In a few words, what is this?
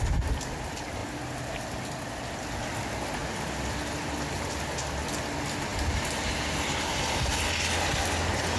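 rain and wind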